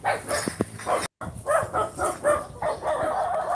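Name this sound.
dog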